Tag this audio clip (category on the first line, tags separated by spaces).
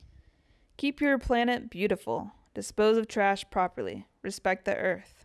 Speech > Solo speech
EarthCare DontLitter PublicService PSA ProtectNature EcoFriendly KeepItClean